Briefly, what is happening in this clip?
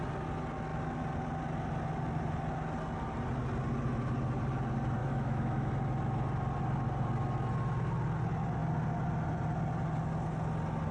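John Deere 8420T track tractor's six-cylinder diesel running steadily at a low idle.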